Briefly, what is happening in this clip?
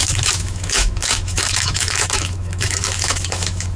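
A stack of Upper Deck hockey trading cards being flipped through by gloved hands: quick clicks and rustles as card slides and snaps against card.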